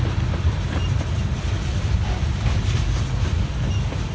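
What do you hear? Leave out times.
Loaded oil tank cars of a heavy freight train rolling slowly past, their steel wheels on the rails making a steady low rumble with a few faint clicks.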